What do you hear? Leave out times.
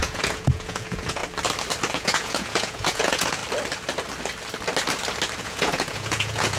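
Rain dripping onto a tent and car: a dense, irregular run of drop taps, with a few louder, heavier drips among them.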